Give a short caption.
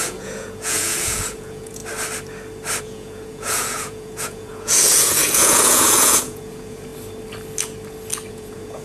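Slurping of spicy Korean instant ramen noodles: several short slurps.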